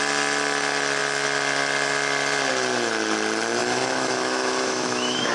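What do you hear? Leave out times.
Portable fire pump's engine: idling.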